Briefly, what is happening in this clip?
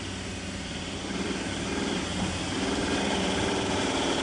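Four-wheel-drive vehicle engines running on a sandy bush track.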